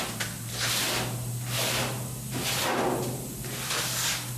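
Scotch-Brite abrasive pad rubbed over a satin-painted sheet-metal truck cab roof in scrubbing strokes about a second apart, about five in all, scuffing the paint down to a duller sheen.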